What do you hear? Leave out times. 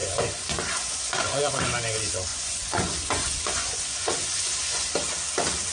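Rice, squid and squid ink frying in a steel paella pan over a wood fire, a steady sizzle with a spatula scraping and tapping the pan again and again as it is stirred.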